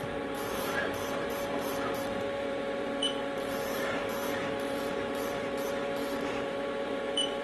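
Haas CNC mill's steady electrical hum while its table is jogged, with three short beeps from the control keypad as the jog keys are pressed.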